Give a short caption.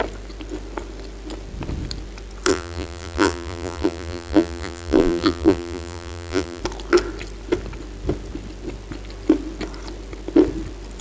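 Close-miked chewing of a mouthful of Kyrgyz edible clay.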